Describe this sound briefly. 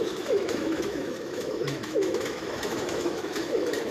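A loft full of domestic pigeons cooing in a continuous chorus of low, warbling calls.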